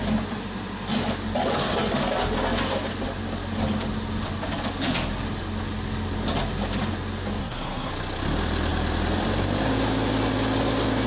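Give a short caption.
Diesel engine of a Caterpillar 428C backhoe loader idling steadily.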